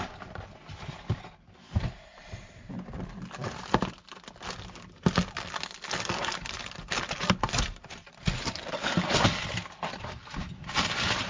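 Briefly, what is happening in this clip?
Cardboard LEGO set box being torn open and its plastic parts bags handled, a long run of crackling, tearing and crinkling with sharp clicks.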